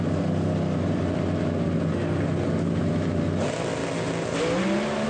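Chevrolet Cobalt Pro Stock drag car's naturally aspirated V8 running loud and steady at the starting line. The engine note changes about three and a half seconds in and rises in pitch near the end, then the sound cuts off suddenly.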